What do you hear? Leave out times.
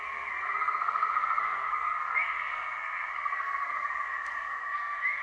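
Wordless outro of a slowed, reverb-heavy pop track: a steady, rapidly trilling chirr like frogs or insects.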